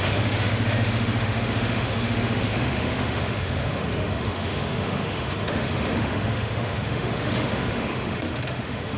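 A motor vehicle engine running steadily close by, a low even hum over street noise, with a few sharp clicks about eight seconds in.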